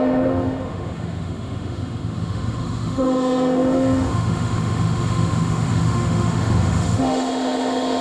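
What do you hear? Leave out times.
CSX freight locomotive's air horn sounding the grade-crossing signal: two long blasts, a short one.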